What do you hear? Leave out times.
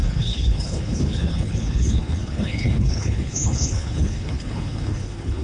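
Outdoor forest ambience: a steady low rumble with scattered faint, short bird chirps above it.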